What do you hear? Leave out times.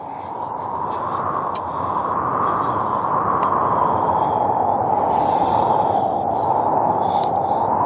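Storm wind blowing steadily, with a slowly rising and falling whistle-like pitch.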